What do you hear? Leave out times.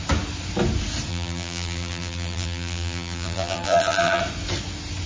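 Shredded-potato galette sizzling steadily in olive oil in a frying pan.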